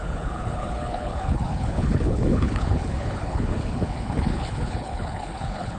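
Cat P9000 forklift's propane-fuelled engine running as the truck drives and turns, with a steady whine that drifts slightly in pitch, under heavy wind rumble on the microphone.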